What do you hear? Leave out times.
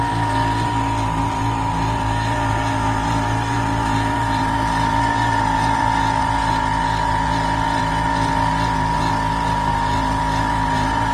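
1948 Evinrude Sportsman 1.5 hp single-cylinder two-stroke outboard running steadily under way, pushing the boat.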